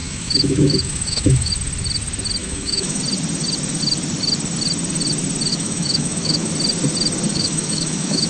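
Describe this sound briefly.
Insects chirping faintly.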